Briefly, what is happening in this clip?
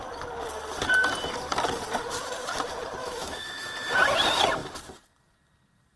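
Traxxas Slash RC truck driving over grass, gravel and leaves, heard from its on-board camera: an electric motor whine rising and falling with speed over the rattle of tyres and chassis.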